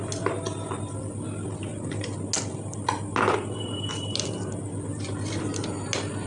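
Scattered sharp clicks and taps, the loudest about two and a half seconds in with a short crunchy cluster just before four, as a stick works through small white chunks in a bowl. A steady background hum and hiss run underneath.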